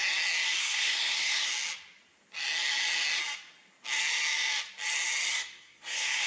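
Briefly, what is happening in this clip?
A pair of sulphur-crested cockatoos giving loud, harsh screeches over and over, about a dozen in all.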